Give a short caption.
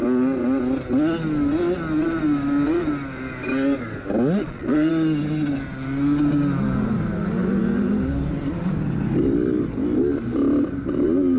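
Dirt bike engine heard from on the bike, revving up and falling back again and again as the rider accelerates, shifts and rolls off through a motocross lap.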